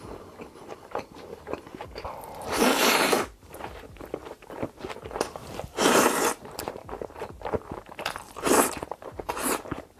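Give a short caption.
A man eating close to the microphone: crunchy bites and chewing of sauced fried chicken and battered fried pork.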